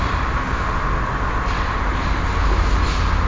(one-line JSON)
{"title": "TAIPEI FINE ARTS MUSEUM, Zhongshan District - sounds of the space", "date": "2014-01-20 11:56:00", "description": "environmental sounds of the Exhibition space, Aircraft traveling through, Binaural recordings, Zoom H4n + Soundman OKM II", "latitude": "25.07", "longitude": "121.52", "timezone": "Asia/Taipei"}